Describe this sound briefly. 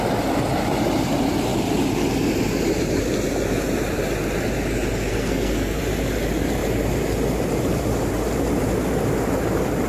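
Diesel engine of a cement mixer truck running steadily as the truck drives on a gravel road.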